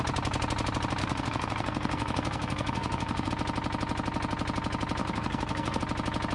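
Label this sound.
diesel engine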